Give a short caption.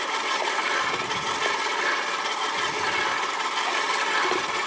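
Electric stand mixer running at low speed, a steady motor hum as it stirs mascarpone cream in its steel bowl.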